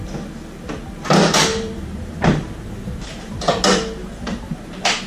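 Several separate knocks and clunks. The loudest comes a little under one and a half seconds in, and there are others near the middle and near the end.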